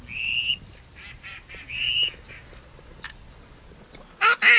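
Duck quacking: a run of four loud, rapid quacks near the end, after two shorter high-pitched calls about half a second and one and a half seconds in.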